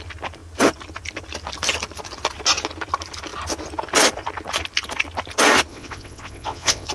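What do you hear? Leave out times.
Close-miked eating of spicy stir-fried instant noodles and kielbasa sausage, played back sped up.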